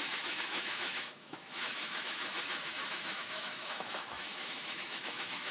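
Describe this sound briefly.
Dry document cleaning pad rubbed in small circles over a paper book cover: a faint, quick, rhythmic scrubbing, pausing briefly a few times, as it lifts surface dirt off the paper.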